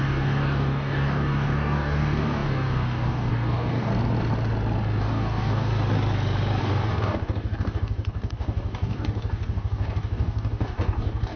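Yamaha Big Bear ATV's single-cylinder four-stroke engine running just after starting, at a fast, steady idle. About seven and a half seconds in it settles to a slower idle with a distinct, even pulsing beat.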